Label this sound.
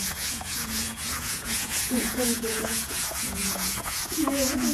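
chalkboard eraser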